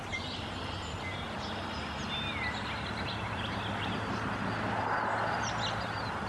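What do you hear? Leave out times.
Outdoor ambience: a steady low rumble under scattered faint chirps of small birds.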